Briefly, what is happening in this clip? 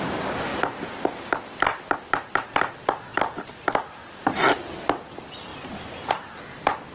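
Kitchen knives slicing button mushrooms on a wooden chopping board: a series of sharp taps of the blade against the board.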